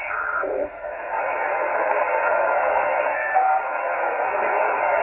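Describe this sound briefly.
Xiegu G90 HF transceiver receiving the 20-metre band in upper sideband while being tuned: a steady hiss of band noise, cut off above the receive filter's passband.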